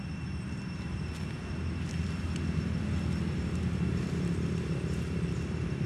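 A low steady rumble, growing a little louder about one and a half seconds in, with a faint steady high whine above it and a few faint clicks.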